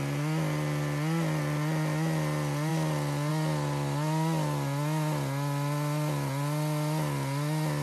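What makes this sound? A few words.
chainsaw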